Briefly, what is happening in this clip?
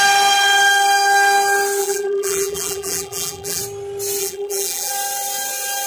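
Compressed-air blow gun hissing steadily over the steady whine of a CNC router spindle.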